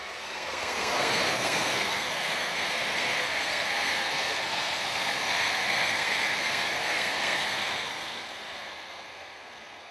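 Shinkansen high-speed train passing through a station without stopping: a rushing noise swells about half a second in, holds for about six seconds as the train goes by, then fades away.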